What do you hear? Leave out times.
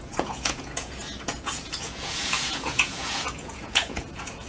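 Close-miked eating of a smoked chicken leg: soft, scattered wet chewing and lip-smacking clicks as the meat is bitten and chewed.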